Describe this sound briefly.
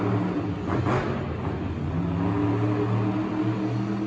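Monster truck engines, supercharged big-block V8s, running and revving as the trucks drive across the arena floor, pitch rising and falling with the throttle.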